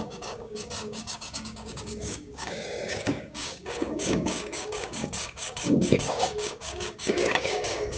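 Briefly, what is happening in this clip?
Felt-tip marker scratching on paper in quick, repeated back-and-forth colouring strokes, faint and uneven.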